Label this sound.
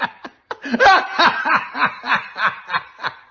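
laughter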